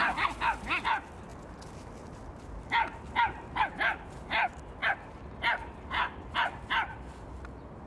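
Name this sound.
dog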